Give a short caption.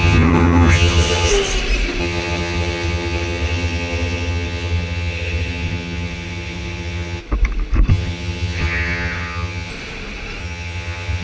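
Electric go-kart motor whining, its pitch rising and falling as the kart speeds up and slows through the corners, with tyres squealing in the first turns.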